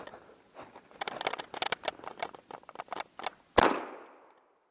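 Quick crunching footsteps through snow and brush, then a single shot from a .410 single-shot shotgun about four seconds in, fired at a flushed cottontail rabbit, its report trailing off briefly.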